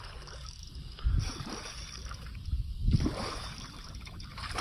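Water lapping and sloshing against the hull of a fishing kayak, with two dull knocks about one and three seconds in.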